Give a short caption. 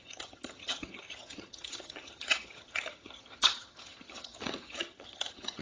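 A person biting and chewing a toasted bread sandwich with melted cheese and sujuk sausage, with many short crisp crunches throughout.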